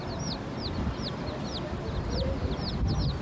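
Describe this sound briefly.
Young chicks peeping all through, a steady stream of short, high, falling peeps.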